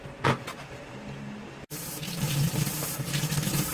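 Two cleaver chops through raw chicken on a cutting board, then from about two seconds in a kitchen tap runs steadily, splashing over hands.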